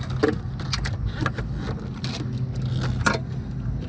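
Hands working a wiring harness in corrugated plastic loom behind a car's front support: a string of irregular small clicks and rattles, the loudest about three seconds in, over a steady low hum.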